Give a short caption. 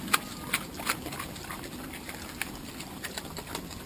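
Mangalica pigs eating windfall apples off the ground: irregular wet crunching and smacking as they chew.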